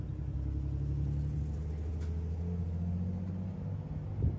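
A motor running with a steady low hum that rises slightly in pitch, then two sharp knocks near the end.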